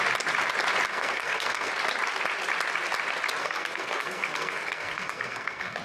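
Concert hall audience applauding: a dense patter of many hands clapping that thins and fades away near the end.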